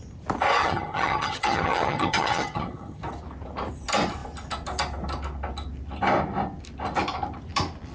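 Irregular knocks, clanks and scrapes of metal and wood as a log clamp is worked against a pine log on a sawmill's steel bed, with a sharp knock about four seconds in.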